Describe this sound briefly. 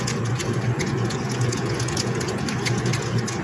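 Model freight train rolling past on layout track: a steady mechanical running sound, with fast, continuous clicking of the cars' wheels over the rails.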